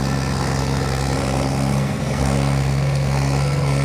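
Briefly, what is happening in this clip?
Fiat 70-66 tractor's diesel engine running steadily while driving a mower, heard from inside the cab.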